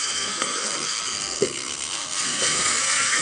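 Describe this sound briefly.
Fishing reel drag screaming as a hooked halibut runs and strips line off the reel: a sustained high-pitched whine that wavers in strength.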